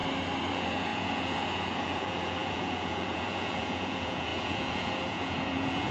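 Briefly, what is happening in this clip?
SANY crawler excavator's diesel engine running steadily under load as it digs and swings.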